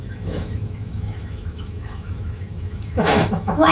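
A short laugh about three seconds in: a breathy burst, then a brief vocal sound rising in pitch.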